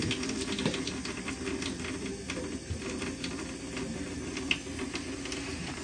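Kitchen tap running into a stainless steel sink in a steady hiss, with scattered light clicks and knocks of things being handled on the counter.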